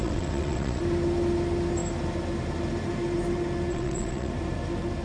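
Diesel engines of pneumatic-tyred road rollers compacting asphalt, running steadily: a continuous low drone with a constant mid-pitched tone over it.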